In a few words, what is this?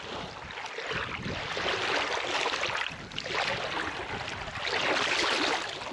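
water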